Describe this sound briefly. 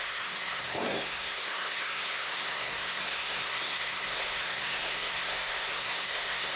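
Floured chicken thighs frying in hot vegetable oil in an electric skillet: a steady sizzle as the pieces are flipped over with tongs.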